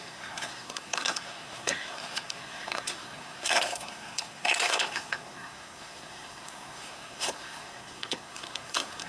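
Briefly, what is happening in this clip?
Thin split-bamboo strips clicking and clattering against each other and the concrete as they are woven into a lattice panel.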